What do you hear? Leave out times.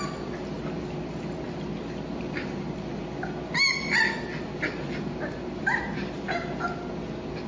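Four-week-old Australian Labradoodle puppies whimpering and yipping in short, high squeaks.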